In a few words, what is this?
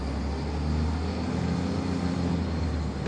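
bus engine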